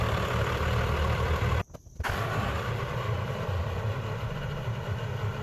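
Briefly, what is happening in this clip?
A Dodge Ram pickup's engine runs steadily at low speed as the truck, loaded with a camper, creeps forward.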